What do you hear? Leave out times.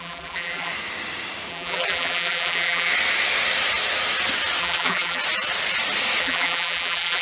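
Chopped tomatoes and onions sizzling in hot oil in a kadhai.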